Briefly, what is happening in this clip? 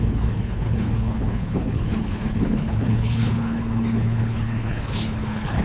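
Engine of a McNeilus rear-loader garbage truck running steadily as the truck rolls slowly along, heard from the rear riding step.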